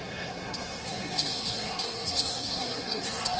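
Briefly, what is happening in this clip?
Indoor basketball game on a hardwood court: the ball bouncing, sneakers squeaking in short chirps again and again, and crowd chatter echoing in a large gym.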